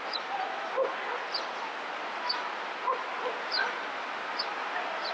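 A dog barking: several short, separate barks over steady outdoor background noise, with faint high chirps.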